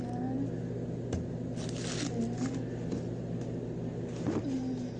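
Paper takeout food packaging being handled and opened, with a brief papery rustle about one and a half seconds in and a few light knocks on the table, over a steady low hum.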